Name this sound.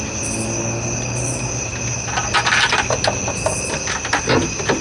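plastic bucket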